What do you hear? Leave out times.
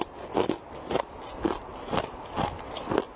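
A person biting and chewing thin ice, close to a clip-on mic: a steady run of crisp, sharp crunches.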